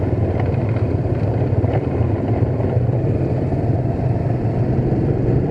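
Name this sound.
motorcycle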